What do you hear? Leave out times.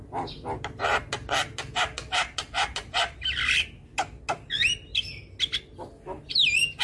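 Javan myna chattering: rapid runs of short whistled notes mixed with harsh, rasping calls.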